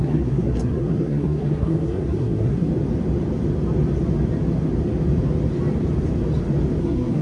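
Steady in-flight cabin noise of an Airbus A321-231 heard inside the cabin: the even rush of air past the fuselage over a low, constant drone from its IAE V2500 turbofan engines.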